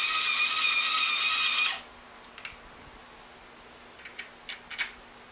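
Milling machine motor running with a steady high whine that cuts off suddenly about two seconds in. A few light metallic clicks follow as parts are handled at the vise.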